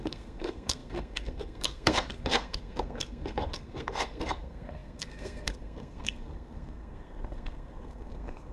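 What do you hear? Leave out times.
Close-miked eating: a man chewing mouthfuls of spicy egg chow mein noodles, with many sharp clicks and smacks.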